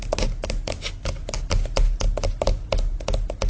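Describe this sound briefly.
Fingertips tapping quickly on a stretched painting canvas, a dense and continuous run of taps.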